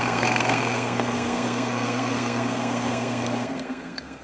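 Drill press motor running steadily with a hum. In the first second there is a higher grinding as a plastic part is held against the spinning tool. The motor is switched off a little before the end and winds down.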